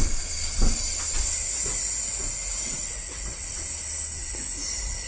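A woman hissing out one long breath through her mouth like a snake, the exhale of a 'snake breath' calming exercise; the hiss starts strong and slowly fades before stopping near the end.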